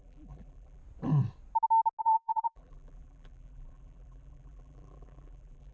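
A short low grunt, then an edited-in censor bleep: a steady beep tone of about a second, broken into four short pulses, with the other sound cut out under it.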